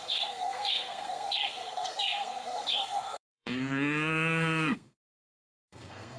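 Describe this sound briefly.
A run of different animal calls cut one after another. It opens with fast, repeated waterbird calls.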